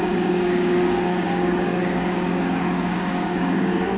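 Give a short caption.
Drag-race Volkswagen Beetle's engine held at steady high revs during a tyre-smoking burnout, with a constant pitch and a rushing tyre noise.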